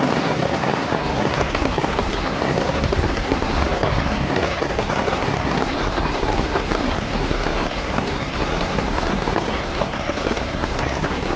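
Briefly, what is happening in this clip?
Steady rain falling on a wet paved lane and the roadside greenery, an even rush of sound without breaks or changes.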